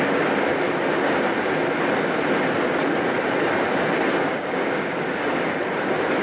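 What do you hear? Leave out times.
Steady rushing cockpit noise of an Airbus A320 taxiing on the ground, its engines at idle.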